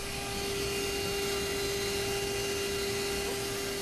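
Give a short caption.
Machine-driven fret-slotting saw spinning over a guitar fretboard, running with a steady hum while cutting the fret slots.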